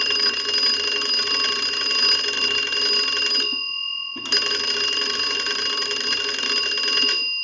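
The twin brass bells of a Stromberg-Carlson wooden wall crank telephone ringing as its hand-cranked magneto is turned, a ring test of the repaired magneto and readjusted bells. It rings in long spells with two short breaks, about three and a half seconds in and again near the end.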